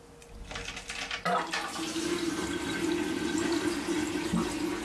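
Water starting to run in a bathroom: a rush builds, a sharp click comes about one and a half seconds in, then a steady flow of water with a low steady tone.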